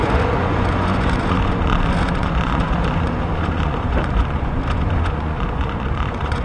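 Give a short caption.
Mazda MX-5's four-cylinder engine and tyre noise heard from inside the car as it drives, a steady drone whose engine tone comes and goes with the throttle. A few sharp clicks.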